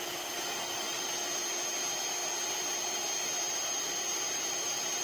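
Miyako electric hand mixer running steadily with a high whine, its beater spinning in liquid in a stainless-steel jug.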